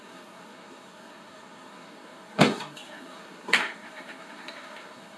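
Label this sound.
milk jug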